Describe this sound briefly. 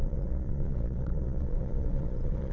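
Steady wind rumble on the microphone of a bicycle-mounted camera riding downhill, mixed with the hum of tyres on asphalt.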